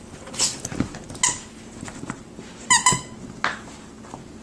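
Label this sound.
dog toy squeaker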